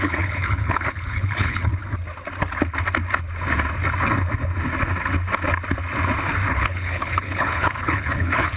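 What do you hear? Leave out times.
Rushing and splashing whitewater against a surfboard's nose-mounted camera as the board rides broken waves, a loud continuous wash with a low rumble.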